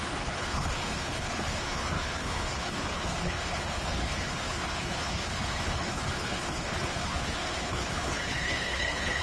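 A train running by with a steady rail rumble; near the end, high-pitched wheel squeal sets in and slides downward in pitch.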